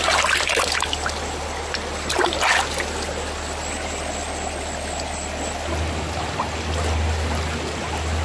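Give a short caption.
Shallow rocky stream flowing and trickling.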